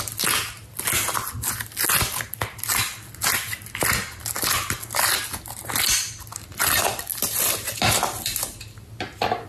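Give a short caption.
Glossy slime being squeezed, kneaded and stretched by hand, giving off many irregular sticky pops and clicks.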